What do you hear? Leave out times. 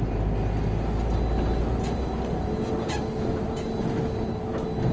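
Cabin of a SOR C 9.5 diesel bus under way: engine drone and road rumble with interior rattles.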